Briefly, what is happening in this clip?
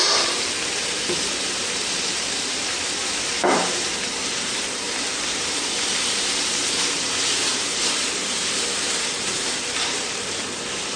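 Mawa (khoya) sizzling softly in a non-stick frying pan as it is melted without browning. A steel spoon stirs and breaks it up, clicking and scraping against the pan now and then.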